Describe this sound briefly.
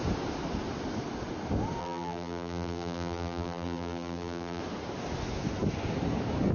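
Surf breaking and washing over a rocky shore, a steady rushing noise.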